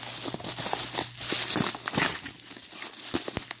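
Plastic bubble wrap being handled and pulled open by hand: irregular crinkling and rustling with many sharp crackles.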